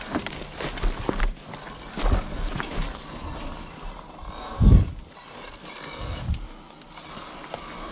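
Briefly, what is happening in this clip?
Sur-Ron electric dirt bike rolling down a rocky dirt trail: tyres crunching over stones and the bike clattering.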